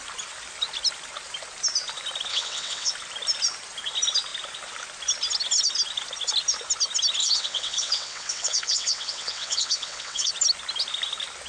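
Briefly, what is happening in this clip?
European goldfinch singing: a long, fast run of twittering, tinkling notes, over the steady rush of running water.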